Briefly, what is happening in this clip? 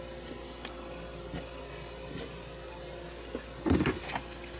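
A plastic ketchup squeeze bottle set down on a plastic cutting board.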